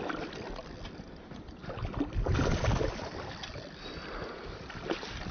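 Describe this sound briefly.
River water splashing and sloshing as a hooked cherry salmon struggles at the surface near the landing net.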